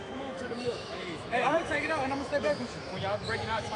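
Indistinct talking among players in a huddle, with basketballs bouncing on a hardwood gym floor now and then in the background, in a large echoing hall.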